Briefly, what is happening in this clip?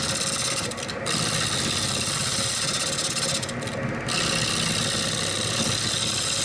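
Gouge cutting into a spinning cherry platter blank on a wood lathe, a steady rough shearing hiss over the lathe's hum: an aggressive roughing cut taking the weight off the blank.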